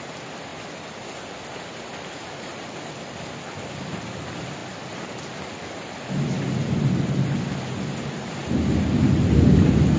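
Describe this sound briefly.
Heavy rain falling steadily.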